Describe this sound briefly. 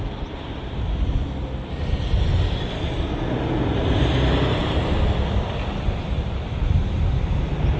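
Low rumble of a jet airliner's engines, with wind buffeting the microphone.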